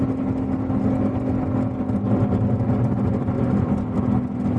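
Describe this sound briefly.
Ford Mustang engine pulling hard.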